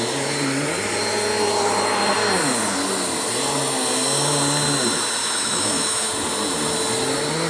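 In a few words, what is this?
vacuum cleaner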